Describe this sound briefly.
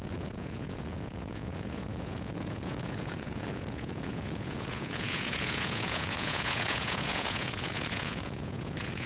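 Magnum XL-200 roller coaster train, fibreglass coaches on nylon wheels, running along its steel tubular track, heard from on board: a steady loud low rumble.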